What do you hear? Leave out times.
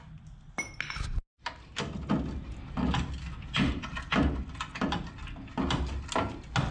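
Irregular metallic clanks, clinks and scrapes of rusted car sheet metal being pried, bent and wrenched loose with a hand tool and by hand, the piece tearing away from the front-end structure of a Honda Civic.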